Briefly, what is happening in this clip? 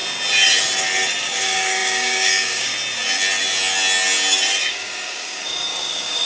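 Woodworking machines cutting pallet wood.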